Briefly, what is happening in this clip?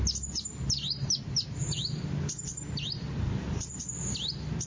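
Sunbirds (kolibri) chirping and twittering in the treetops: rapid, high-pitched chirps that sweep downward, repeated continuously with short trills, over a low steady rumble.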